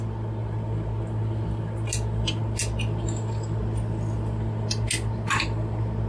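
Light clicks and taps of plastic toy-figure parts and a small precision screwdriver as a screw is worked into the figure. Two louder clicks come close together about five seconds in, over a steady low hum.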